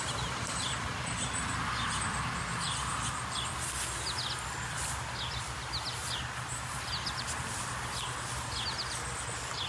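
A rag rubbing in slow circles on a plastic kayak hull, wiping it down with denatured alcohol, while small birds chirp in short, quick notes again and again over a steady low rumble.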